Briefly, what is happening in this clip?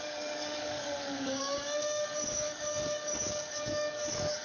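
CNC router spindle running with a steady high whine as its bit cuts into a wooden panel, over the rough, crackling noise of the cut.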